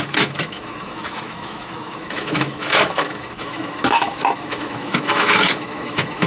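The plastic input paper tray of an HP OfficeJet Pro 8020 printer being pulled open and its paper guides slid, giving a series of sharp plastic clicks and knocks with some scraping.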